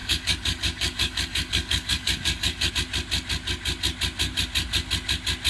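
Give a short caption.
GM 6.5-litre Detroit Diesel V8 idling in deep cold with an uneven, rhythmic chuffing lope, choochin' like a train. It is running on only six of its eight cylinders: two have dead glow plugs and are not firing.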